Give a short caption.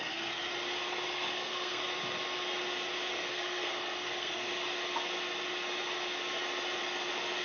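Electric hand mixer whipping instant coffee, sugar and hot water into foam in a plastic cup.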